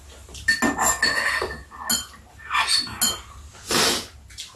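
Metal spoons clinking and scraping against ceramic bowls and a plastic food container at a meal table: a run of clinks, the first ringing on for about a second.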